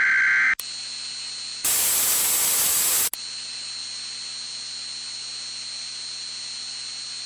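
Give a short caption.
Badly distorted Emergency Alert System broadcast audio.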